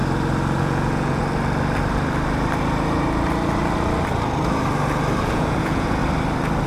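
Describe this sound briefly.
Motorcycle engine running steadily as the bike rides along, with a broad rush of wind over the microphone.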